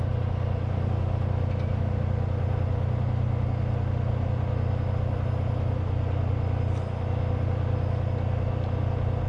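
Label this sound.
impact wrench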